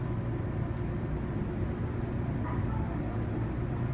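Steady low rumble and hum inside a Meitetsu train car, with a brief faint hiss about two and a half seconds in.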